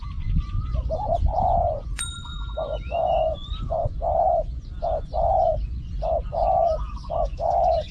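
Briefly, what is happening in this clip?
Spotted doves cooing.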